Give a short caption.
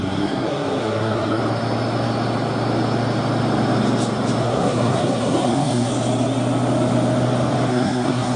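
Heavy diesel trucks running past.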